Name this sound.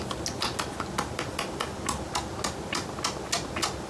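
lip smacking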